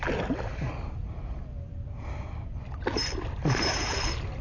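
A hooked barramundi thrashing and splashing at the water's surface, with the loudest splash about three and a half seconds in.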